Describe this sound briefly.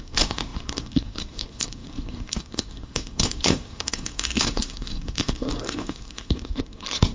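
Plastic wrapping on a toy capsule ball being torn and crinkled by hand: scattered sharp crackles.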